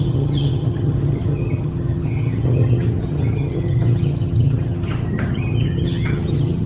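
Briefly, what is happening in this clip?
Recorded birdsong, groups of quick chirps and falling trills, over a steady low drone.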